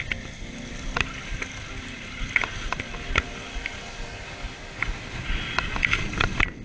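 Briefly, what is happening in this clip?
Mountain bike rolling down a rocky gravel trail: tyres crunching over loose stones, with knocks and rattles from the bike.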